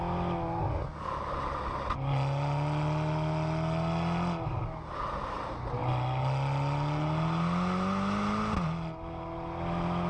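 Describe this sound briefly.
Ferrari California T Handling Speciale's twin-turbo V8 accelerating hard, its note rising again and again and dropping at each upshift. It is heard partly from beside the exhaust tailpipes and partly from inside the cabin.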